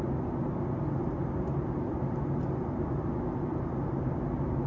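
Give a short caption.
Steady cabin noise inside a Boeing 737-8 MAX in flight: the drone of airflow and the CFM LEAP-1B engines with a low, even hum, unchanging throughout.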